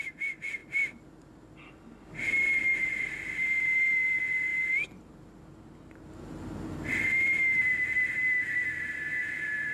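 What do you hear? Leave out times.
A person whistling: a quick run of short high pips.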